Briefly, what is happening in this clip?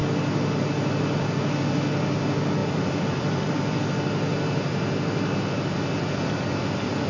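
Towboat's diesel engines running steadily under way while pushing loaded barges, a continuous even drone with a steady low hum, heard from inside the pilothouse.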